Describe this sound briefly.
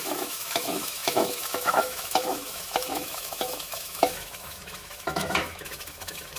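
A wooden spoon scraping thick mole chili puree out of a metal bowl into a hot pot, with many irregular scrapes and knocks over the sizzle of the puree hitting the pot.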